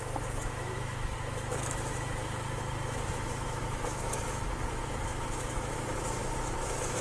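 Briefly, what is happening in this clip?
Small motorcycle engine running steadily while under way.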